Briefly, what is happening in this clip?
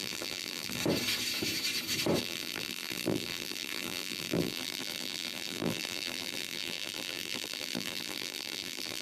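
Typing on a computer keyboard, irregular key clicks over a low steady hum.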